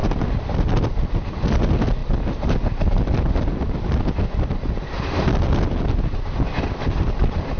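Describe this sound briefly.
Loud, steady rush of wind buffeting the microphone, over the rumble of a vehicle travelling at speed, heard from its side window.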